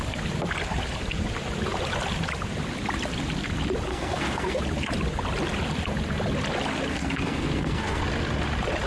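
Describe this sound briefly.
Wind buffeting the microphone as a low, uneven rumble, with small irregular splashes and drips of water from a kayak paddle.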